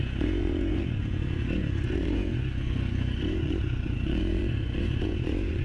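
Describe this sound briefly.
Husqvarna FC350 dirt bike's single-cylinder four-stroke engine revving up and down at low trail speed.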